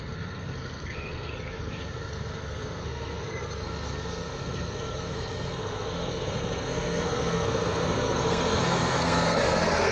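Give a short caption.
Cars passing close on a narrow lane.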